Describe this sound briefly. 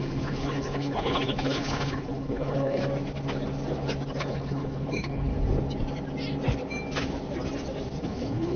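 Keihan 8000 series electric train running, played back sped up.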